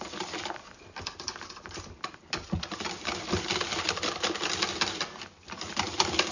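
Wire balloon whisk beating pancake batter in a stainless steel bowl: fast rhythmic clicking and swishing as the tines strike the bowl, with a short pause about five and a half seconds in.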